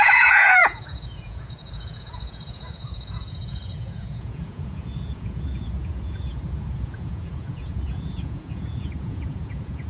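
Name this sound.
rooster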